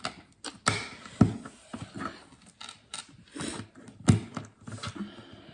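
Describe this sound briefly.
Plastic LEGO bricks clicking and clattering as hands pick through loose pieces on a tabletop and fit them together: a string of irregular small clicks.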